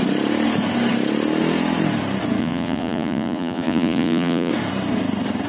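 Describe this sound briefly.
Yamaha Byson's single-cylinder four-stroke engine running, heard close to its exhaust.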